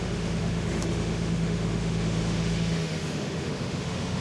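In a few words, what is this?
aircraft engine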